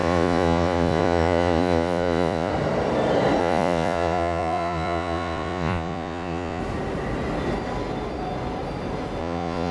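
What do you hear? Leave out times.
E259 series Narita Express electric train pulling away from the platform and accelerating past.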